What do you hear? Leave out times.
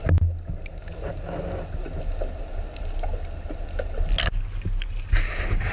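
Sea water heard through a camera held just below the surface: a steady, low, muffled rush of water.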